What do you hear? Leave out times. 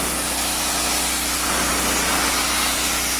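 Ferrex petrol high-pressure washer: its small petrol engine runs steadily under the hiss of the water jet from the fan nozzle striking pebble-finish concrete steps.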